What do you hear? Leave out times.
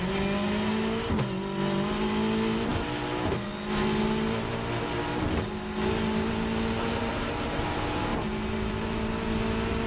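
Caterham 420R's 2.0-litre Ford Duratec four-cylinder engine at full racing effort.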